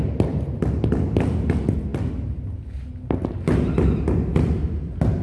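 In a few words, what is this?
mallet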